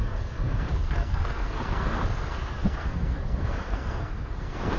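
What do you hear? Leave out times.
Wind buffeting the microphone: a heavy, steady low rumble with a rushing noise above it.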